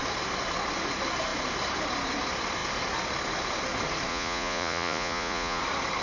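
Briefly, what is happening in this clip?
Steady din of double-decker buses' diesel engines running at idle in a bus terminus, with no distinct events standing out.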